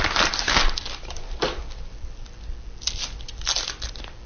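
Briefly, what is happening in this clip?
Packaging wrapper crinkling and tearing as a coiled USB-C cable is pulled out of it by hand.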